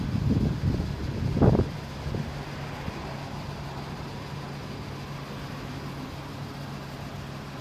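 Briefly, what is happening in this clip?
Road traffic passing on the street, over a steady low hum, with some quiet voices.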